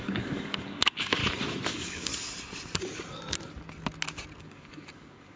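Camera handling noise: irregular sharp clicks and knocks, thickest in the first couple of seconds and thinning out toward the end, over a faint low background hum.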